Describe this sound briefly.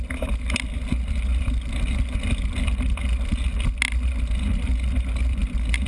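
Riding noise picked up by a mountain-bike-mounted GoPro: a steady low rumble of wind and tyres on a dirt track, with frequent small rattles and knocks from the bike over the rough ground.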